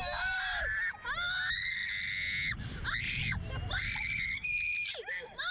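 Children screaming in fright on a reverse-bungee ride: a string of high-pitched screams, each held about half a second to a second, with short breaks between them.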